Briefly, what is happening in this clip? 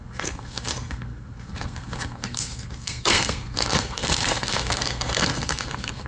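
Clear plastic zip bag crinkling as it is handled and opened.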